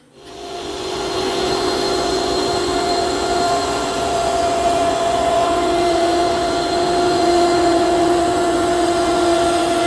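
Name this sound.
router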